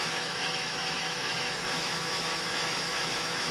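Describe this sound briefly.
Metal lathe taking a steady roughing cut, 100 thousandths deep, on the outside diameter of a locking collar blank: the spinning chuck and the cutting tool running under load as chips come off.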